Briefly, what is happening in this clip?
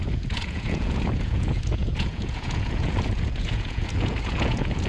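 Wind buffeting the microphone at riding speed on a downhill mountain bike, a steady low rumble, with frequent short rattles and knocks from the bike and its tyres over the bumpy dirt trail.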